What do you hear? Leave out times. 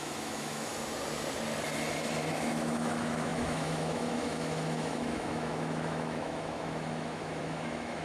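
CrossCountry Class 170 Turbostar diesel multiple unit passing.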